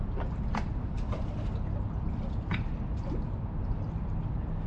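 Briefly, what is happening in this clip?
Canal water sloshing and dripping at a boat's stern beside the rudder, over a low steady rumble. A few sharp drips or splashes come through.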